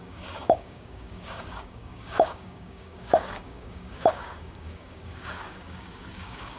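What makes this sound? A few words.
dog brush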